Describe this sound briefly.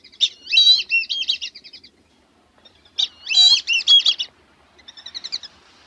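A songbird singing in four phrases of fast, high chirping trills and warbles, with short pauses between them; the last two phrases are quieter.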